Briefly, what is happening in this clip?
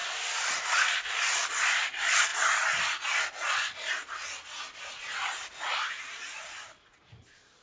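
Hand sanding of a dried primer coat on a painted ceiling with a fine abrasive foam sanding block: a rapid run of back-and-forth rubbing strokes.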